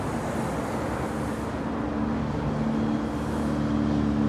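Vehicle rumble with a steady low engine hum that sets in about two seconds in and grows louder.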